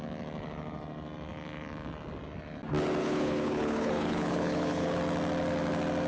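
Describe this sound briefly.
Three cruise-ship horns sound one after another, each a long steady blast. The first is Freedom of the Seas.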